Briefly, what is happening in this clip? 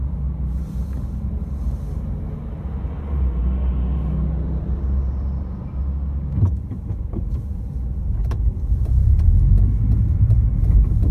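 Car cabin noise.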